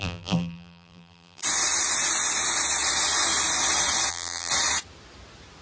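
A few short knocks as a deflator chuck is fitted to a Yokohama mud-terrain tire's valve stem, then air hissing loudly and steadily out of the tire for about three and a half seconds before it cuts off abruptly. The tire is being aired down for off-road traction.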